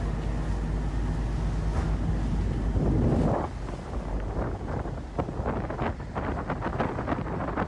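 Wind blowing hard across the microphone aboard a moving ferry, over a low steady rumble. A strong gust comes about two and a half seconds in, followed by irregular buffeting.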